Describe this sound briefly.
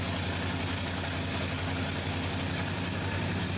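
Flat-bottom boat's motor running steadily at speed over choppy water, with the rush of wind and water over it.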